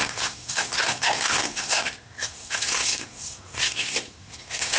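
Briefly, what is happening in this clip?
The ribbon loops and tails of a large ribbon bow rustling and crinkling as they are handled and rearranged. The sound comes as many short, irregular scratchy rustles.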